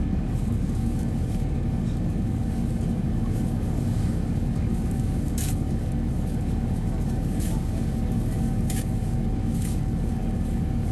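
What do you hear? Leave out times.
Steady cabin noise inside an Airbus A330-900neo climbing out after takeoff: a low rumble of the Rolls-Royce Trent 7000 engines and rushing air, with a faint steady hum.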